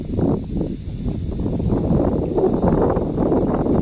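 Wind buffeting the microphone on an exposed hilltop, a loud, uneven low rumble that rises and falls in gusts.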